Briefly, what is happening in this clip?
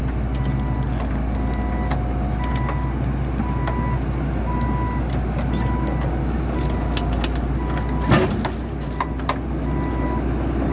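John Deere 892 ELC excavator's diesel engine running steadily while the machine moves, with its travel alarm beeping in a regular pattern throughout.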